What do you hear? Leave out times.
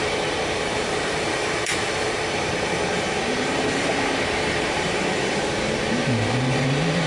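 Steady mechanical hum with three short sharp clicks spread across it, two of them loud, from hands fitting plastic wiring conduit and cable ties in a car's engine bay.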